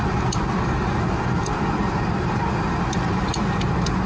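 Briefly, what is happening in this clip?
Steady cabin noise of an Airbus A380 airliner, a constant rumble of engines and airflow.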